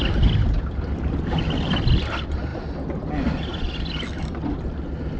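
Small boat's outboard motor running steadily while trolling, under wind and water noise.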